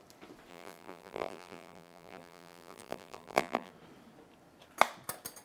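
Kitchen handling noises: scattered sharp clicks and knocks of things being picked up and set down on a counter, several in quick succession near the end.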